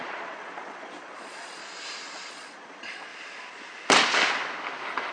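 Aerial firework shells bursting. A boom from just before fades out at the start, then a second sharp boom comes about four seconds in and dies away in a long echo.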